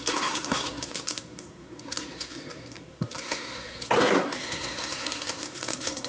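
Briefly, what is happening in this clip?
Hands crinkling and tearing open the plastic and cardboard packaging of a trading-card hanger box.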